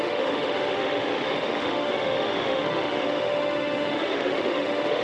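New Holland TD100D tractor's diesel engine running steadily under way on the road, heard from inside the cab, with a constant whine over the drone.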